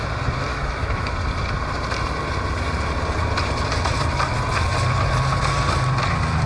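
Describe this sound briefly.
Over-snow vehicle engines running: a steady low rumble with a faint high whine that slowly drops in pitch.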